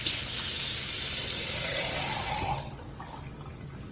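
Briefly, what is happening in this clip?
Kitchen tap running a steady stream into a sink, splashing onto blocks of frozen cola with phones inside, with a few sharp knocks as the blocks are moved.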